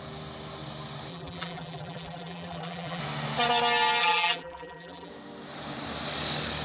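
Heavy tractor-trailer truck's diesel engine running steadily under load, then a truck horn sounds once for about a second, in the middle, and cuts off sharply. The road noise swells again near the end as another truck passes close.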